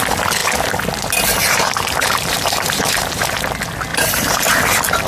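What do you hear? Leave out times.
Chicken curry bubbling at a boil in a metal karahi, with the clink and scrape of a metal ladle stirring it against the pan.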